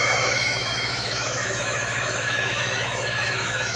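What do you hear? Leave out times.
Small tractor's engine running steadily under load, pulling another tractor and its loaded sugarcane trolley on a chain.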